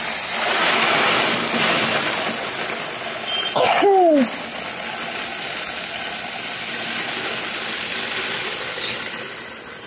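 Wheat grain pouring steadily from a sack onto a pile, a continuous rush that eases off near the end. About three seconds in, a person makes one short, sharp vocal sound, falling in pitch, like a cough.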